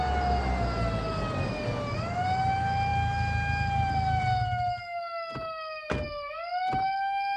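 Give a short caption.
Siren wailing.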